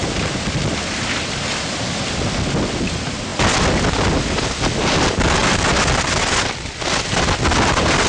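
Violent storm wind gusts and driving rain buffeting a camera's microphone in a loud, steady rush of noise. It jumps louder about three and a half seconds in.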